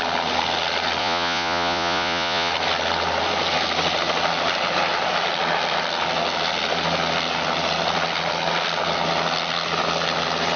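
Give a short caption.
Light helicopter with a two-bladed main rotor hovering low, its rotor and engine noise steady and unbroken.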